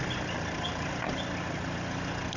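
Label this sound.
engine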